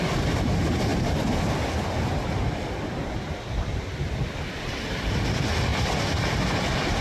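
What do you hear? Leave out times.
Small waves breaking and washing over a rocky, pebbly shore, the hiss of the surf swelling and easing as each wave comes in. A low wind rumble on the microphone lies under it throughout.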